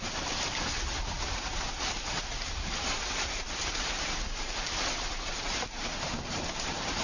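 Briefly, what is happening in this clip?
A loud, steady rushing noise.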